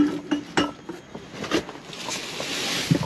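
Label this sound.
plastic bag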